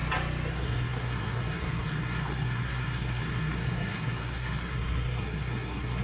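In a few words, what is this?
angle grinder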